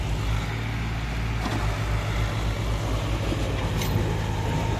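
John Deere 5039D tractor's three-cylinder diesel engine running hard as it hauls a sand-loaded trailer through shallow river water, with a steady low pulsing rumble and water splashing around the wheels.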